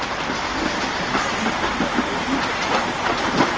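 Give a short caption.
15-inch gauge steam locomotive and its carriages approaching along the track, growing steadily louder as it nears, with a run of short sharp clicks and knocks from the running gear and rails.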